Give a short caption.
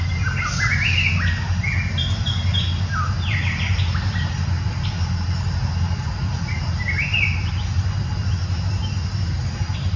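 Birds chirping outdoors in short, scattered calls, over a steady low rumble.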